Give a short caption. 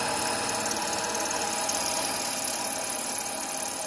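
Cordless drill with a hex nut-driver socket running steadily, driving a self-drilling screw into a cement roofing sheet.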